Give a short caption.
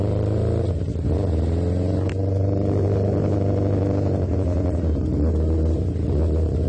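2005 Yamaha R6's inline-four engine pulling away and accelerating on the road, its pitch rising and falling again and again, with a few short breaks in the note as the throttle is rolled off.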